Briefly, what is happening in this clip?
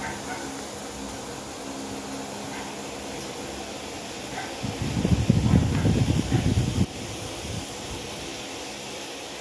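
A steady low hum.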